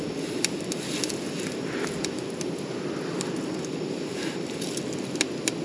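Small twig-and-kindling campfire crackling with scattered sharp pops, over a steady low rush of wind noise.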